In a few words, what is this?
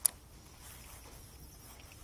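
fishing reel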